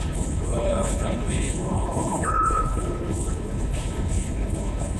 Via De Fin, Trieste, Italy - night ambience, owl
night ambience
(SD702, AT BP4025)
7 September